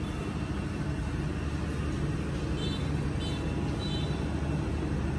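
Steady background rumble and hiss, strongest in the low range, with no distinct event.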